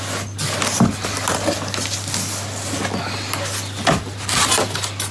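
Cardboard box being opened by hand: flaps folded back and a cardboard sheet lifted out, giving scattered knocks and scrapes of cardboard, about five sharp ones, over a faint steady low hum.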